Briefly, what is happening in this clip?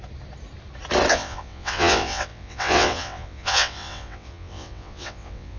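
Gas string trimmer being pull-started: about nine sharp yanks of the recoil starter cord.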